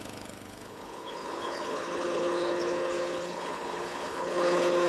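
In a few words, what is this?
vacuum cleaner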